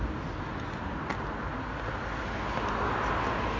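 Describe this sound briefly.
Steady outdoor ambience: an even low rumble and hiss, with a couple of faint clicks.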